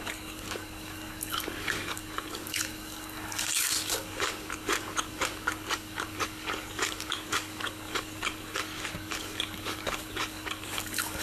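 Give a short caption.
Close-miked chewing by a person eating by hand: many small wet mouth clicks and smacks.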